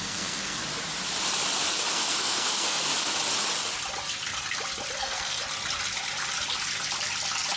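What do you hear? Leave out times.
Water pouring from a hanging-bucket fountain and splashing steadily into a brick basin.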